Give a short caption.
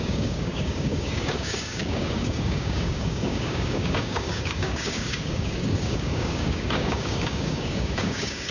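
Spoon-making factory machines running: a steady, clattering mechanical rumble.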